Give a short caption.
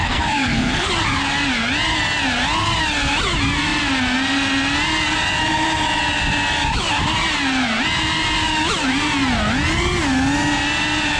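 FPV quadcopter's motors and propellers whining steadily.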